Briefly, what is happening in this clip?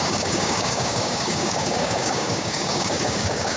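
Electric multiple-unit train passing on the rails.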